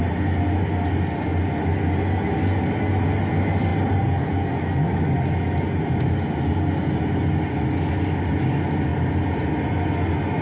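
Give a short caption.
Heavy diesel dump truck engines running, a steady low rumble with no breaks.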